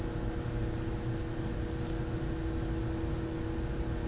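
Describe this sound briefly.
A steady hum holding one tone, with an even hiss underneath; no distinct cutting or handling sounds stand out.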